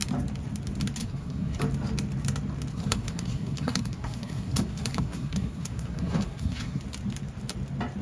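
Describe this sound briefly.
Kindling sticks burning in a small glass-fronted wood stove, crackling with frequent irregular sharp pops over a low steady rumble of the fire.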